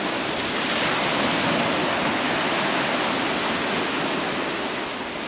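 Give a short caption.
Ocean waves washing in.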